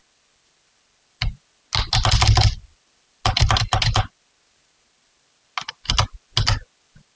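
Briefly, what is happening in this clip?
Computer keyboard keys being pressed: a few single keystrokes.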